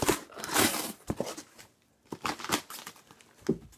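A cardboard shipping box being worked open by hand: irregular crinkling and rustling of the box and its packing, with some tearing and a few sharp knocks, and a brief lull about two seconds in.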